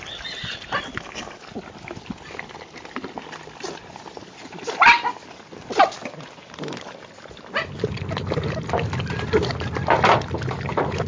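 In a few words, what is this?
dog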